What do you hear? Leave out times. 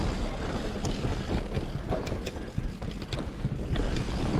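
Mountain bike riding down a dirt singletrack: tyres rolling and crunching over dirt and roots while the bike rattles with many small clicks and knocks over the bumps, under wind rushing on the microphone.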